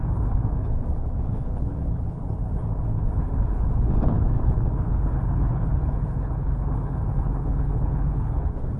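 Heavy truck's diesel engine running steadily while driving, a continuous low rumble.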